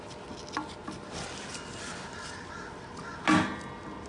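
Worn front wheel hub bearing assembly with play in it, spun and rocked by hand in its brake rotor, giving a faint rough running with a few light clicks. A single sharp metallic knock sounds about three and a half seconds in.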